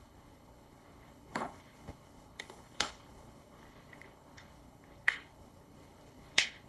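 Sharp plastic clicks and snaps, about eight at irregular intervals, as the back cover of an ASUS ZenFone is pried and flexed open by hand. The loudest three come in the second half.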